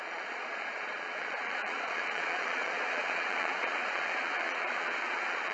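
Shortwave static from a Tecsun PL-600 receiver tuned to 7520 kHz in narrow bandwidth: a steady hiss with no programme audio and a couple of faint clicks.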